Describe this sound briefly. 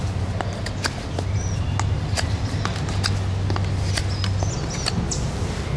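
Knife carving a wooden spoon: irregular sharp clicks as the blade bites the wood, and scraping strokes as it shaves it.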